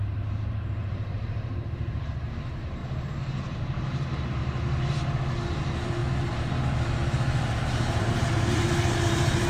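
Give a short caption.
Long double-stacked container freight train approaching behind its diesel locomotive: a low rumble and engine drone that grows steadily louder.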